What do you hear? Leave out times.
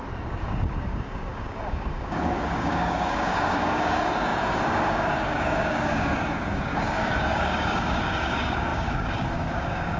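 Street traffic with buses and cars passing, their diesel engines running.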